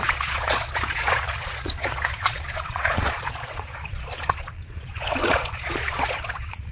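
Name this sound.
water splashing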